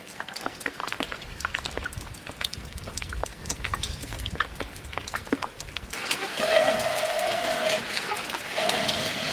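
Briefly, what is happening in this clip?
Scattered light ticks and clicks over a faint hiss.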